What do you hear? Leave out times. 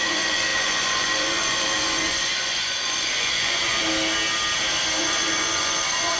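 Abrasive cut-off saw (chop saw) running loud and steady with a high screech as it cuts metal.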